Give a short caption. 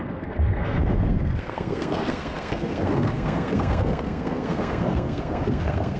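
Whitewater rushing and splashing against a surfboard right beside the board-mounted camera, with wind buffeting the microphone. A steady rush broken by many small slaps of water.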